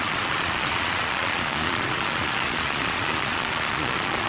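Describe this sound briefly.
Whole chicken spit-roasting over charcoal, its freshly brushed-on sauce and fat sizzling on the hot meat and coals: a steady, dense hiss.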